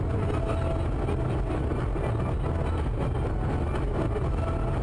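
Steady loud cabin noise of a car at high highway speed, about 200 km/h: engine, tyre and wind noise running together with a deep rumble.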